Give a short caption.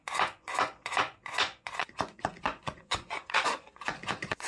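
Chef's knife chopping onion, garlic and parsley on a wooden cutting board.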